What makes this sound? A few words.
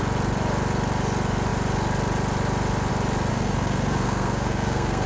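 lawn mower engine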